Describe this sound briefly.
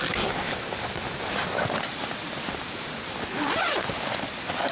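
Aluminium poles of a folding camp chair clicking and rattling as the frame is fitted together, with nylon rustling.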